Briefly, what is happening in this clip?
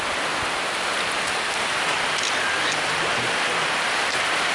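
Steady rushing of a river over rocks, a constant even hiss, with faint voices under it.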